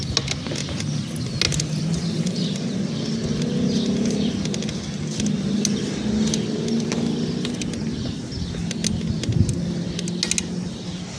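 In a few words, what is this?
dog leash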